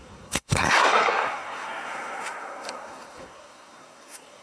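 A single shot from a J. P. Sauer und Sohn single-shot rifle firing a black-powder 11 mm Mauser cartridge, about half a second in, its report echoing and dying away over about two seconds.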